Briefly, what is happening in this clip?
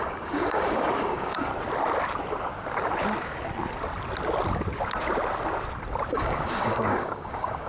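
Small waves lapping at a sandy lake shore, with a few sharp clicks as a spinning reel and feeder rod are handled before a cast.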